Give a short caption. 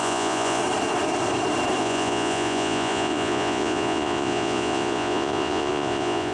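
McDonnell Douglas MD-88 jet taxiing, its rear-mounted Pratt & Whitney JT8D turbofans running at low taxi power.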